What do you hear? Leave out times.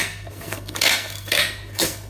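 Close-up packing-table sounds: plastic packaging crinkling and small items being handled, with scattered light clicks and taps.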